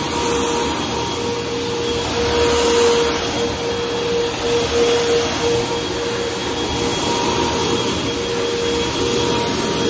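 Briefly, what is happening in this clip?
Upright vacuum cleaner running on shag carpet, its motor holding a steady hum under a broad rushing air noise.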